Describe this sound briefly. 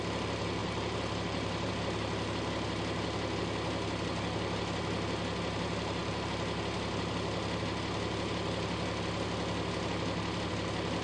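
Truck engine idling steadily while the vehicle stands still, heard from the cab.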